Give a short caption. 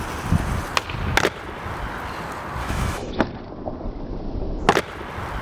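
Cruiser skateboard wheels rolling on asphalt.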